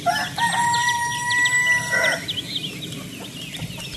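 A rooster crowing once, one held call of about two seconds starting about half a second in. Quick high chirps from other birds go on throughout.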